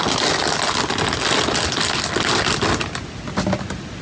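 Crinkly packaging being handled and crumpled by hand as an item is unwrapped, a dense run of small crackles that dies away about three seconds in.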